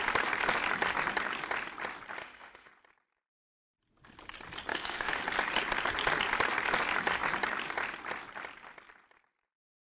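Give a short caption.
Applause, dense clapping from many hands, in four separate rounds.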